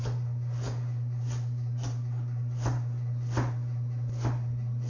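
Kitchen knife chopping vegetables on a plastic cutting board, about eight even chops, a little more than one a second, over a steady low hum.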